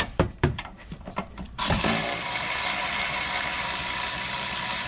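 A few sharp clicks as a socket on an extension goes onto the bolt, then a cordless power tool runs steadily for almost four seconds, spinning a rear suspension fastener off a C5 Corvette, and stops suddenly.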